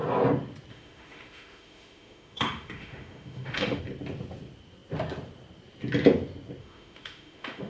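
Red two-handled wing capper crimping crown caps onto amber glass beer bottles: irregular clacks and clinks of the metal capper and the glass bottles as it is set on a bottle, the levers are pressed down and bottles are moved on the table.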